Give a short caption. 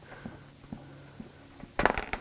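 Fishing line sawing through the foam adhesive behind a plastic emblem letter on a car's tailgate: faint, irregular scratching and small ticks.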